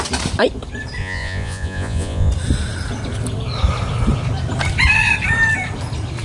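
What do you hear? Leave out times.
Domestic chickens calling, with a rooster crowing, over low outdoor background noise.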